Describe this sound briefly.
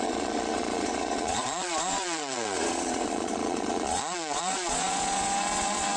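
Chinese two-stroke chainsaw running hard and cutting wood, its engine speed repeatedly dropping and climbing again.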